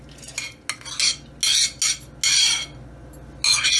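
A metal spoon scraping and knocking against a strainer and a steel grinder jar as soaked urad dal is scraped into the jar: a string of irregular short scrapes and clinks, the loudest in the middle and near the end.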